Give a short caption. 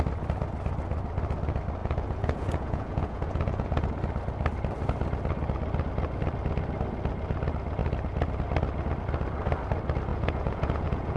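Harley-Davidson Forty-Eight's 1200 cc air-cooled V-twin with a Vance & Hines exhaust running on the move.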